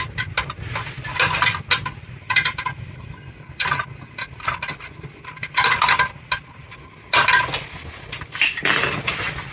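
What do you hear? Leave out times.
Irregular small metallic clicks, taps and scrapes of a screwdriver and wire connectors against the boiler aquastat's sheet-metal control box as the wires are fastened back onto its terminals.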